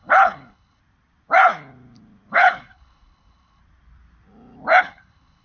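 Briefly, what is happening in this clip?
Chinese crested dog barking.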